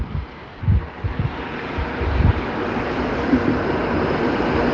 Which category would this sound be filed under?
Sound effects > Vehicles